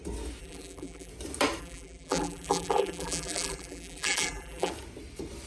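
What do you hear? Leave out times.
A slotted metal spoon stirring chunks of jaggery in milk in an aluminium pot, scraping and clinking against the pot's sides and bottom at irregular intervals.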